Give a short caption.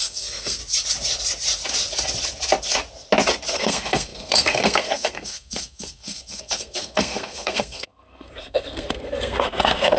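A stiff brush scrubbing the rusty metal casing of an antique seed planter in quick repeated strokes.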